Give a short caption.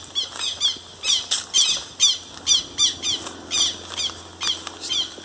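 Birds chirping.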